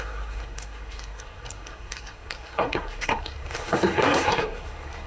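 Light clicks and knocks of a perfume bottle and its packaging being handled, with a short hiss about four seconds in, the loudest sound.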